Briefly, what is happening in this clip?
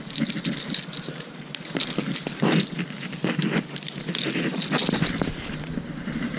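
Close handling noise: irregular clicks, taps and rustles as hands work with a small caught fish over a metal dock grating. A faint, evenly repeating insect chirp runs underneath for most of it.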